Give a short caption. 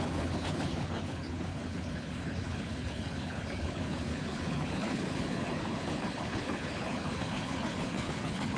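CN freight train passing.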